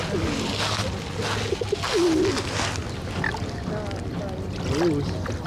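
A few short, low calls that rise and fall, from the mute swans and pigeons gathered at the water's edge, over small waves lapping at the shore.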